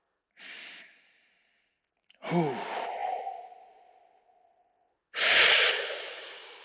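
A man breathing deeply and audibly while holding a hip stretch, working to loosen a tight hip: a short soft breath, then a long sighing breath with his voice in it, then a loud rushing breath about five seconds in that slowly fades.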